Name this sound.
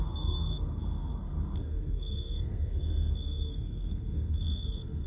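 cricket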